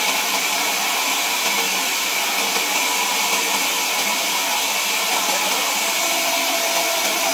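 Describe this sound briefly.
Sawmill machinery running with a steady, continuous whir.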